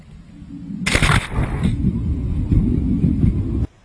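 Rumbling wind and snow noise on an action camera's microphone as it skims along the snow surface. A loud, sharp scraping burst comes about a second in, then bumpy rumbling that cuts off suddenly near the end.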